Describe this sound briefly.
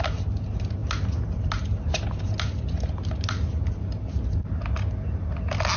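Scattered light clicks and ticks, irregularly spaced, as a small screwdriver bit turns screws into the plastic chassis of an RC car.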